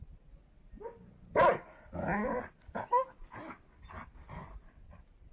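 Kangal shepherd dog barking: one loud bark about one and a half seconds in, then a longer bark and a string of shorter barks over the next few seconds.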